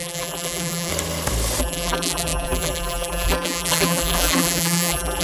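A spoon stirring and scraping thick grated-carrot halwa in a metal pan as it fries with sugar, with a few sharp clicks of the spoon against the pan in the second half.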